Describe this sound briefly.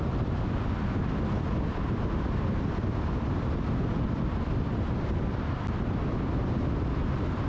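A car driving at steady speed: continuous rumble of tyres on the road, with wind noise on the microphone of the car-mounted camera.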